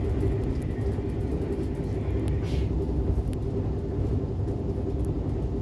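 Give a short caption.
Inside a Korail RDC Mugunghwa diesel railcar running at speed: a steady low rumble of the running train with a constant droning hum, and a few faint ticks.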